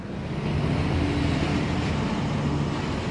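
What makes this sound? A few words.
traffic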